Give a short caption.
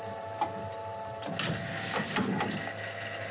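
Motorised cylinder printing press running with a steady mechanical hum, its inking rollers turning.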